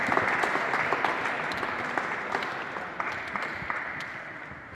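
Audience applauding, gradually dying away.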